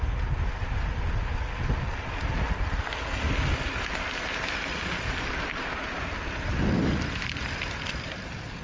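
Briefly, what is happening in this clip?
Wind buffeting the microphone of a chest-mounted action camera while a mountain bike is ridden, a heavy rumbling with occasional short knocks from the bike.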